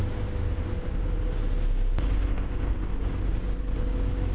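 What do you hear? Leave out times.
Rail replacement bus under way, heard on board.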